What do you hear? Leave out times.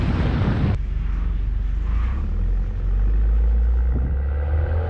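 BMW car being driven hard through a coned handling course.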